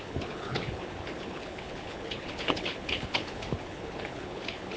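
Hailstones falling, heard as a faint, irregular patter of small sharp ticks as they strike.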